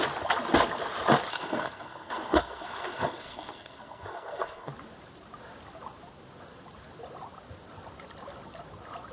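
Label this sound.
water splashing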